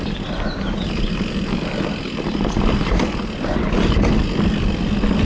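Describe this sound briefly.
Mountain bike riding down a dirt trail: tyre noise on the dirt, with scattered knocks and rattles from the bike over bumps, and wind rumbling on the handlebar camera's microphone.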